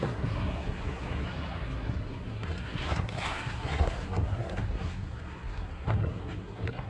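Wind buffeting the microphone in a low rumble, with small choppy waves slapping and splashing against a kayak's hull, a few sharper splashes about three to four seconds in.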